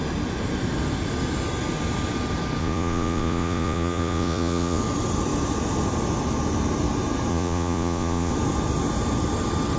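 Steady noise of aircraft ground machinery while a business jet is refuelled: a constant low rush with a thin, steady high whine.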